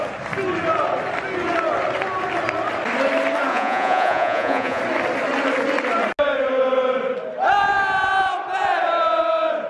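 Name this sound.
crowd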